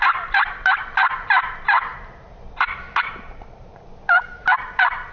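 Turkey hen's assembly yelp: a long run of loud two-note yelps, about three a second, pausing twice briefly before picking up again.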